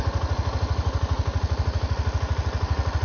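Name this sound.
motorcycle engine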